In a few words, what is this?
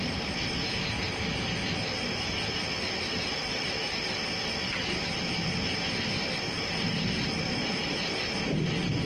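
thunder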